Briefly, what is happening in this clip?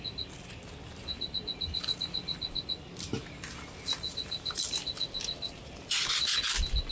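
Dry leaves and tinder rustling in several short bursts as hands arrange them on the ashes of a fire pit.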